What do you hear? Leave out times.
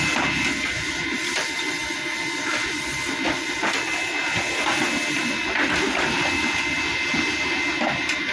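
Canon laser printer running continuously, feeding and printing one page after another. It makes a steady mechanical whir under a constant high whine.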